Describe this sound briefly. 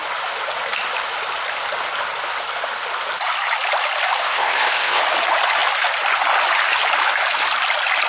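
Shallow stream running over stones, a steady rush of water.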